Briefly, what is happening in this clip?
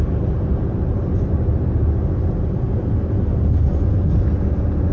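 Daewoo FX116 bus engine running under way, heard from inside the cabin: a steady drone over road rumble.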